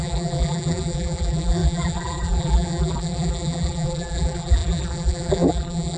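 Evening outdoor ambience: a steady low rumble with a few faint bird chirps, and one short, sharp call about five and a half seconds in that stands out as the loudest sound.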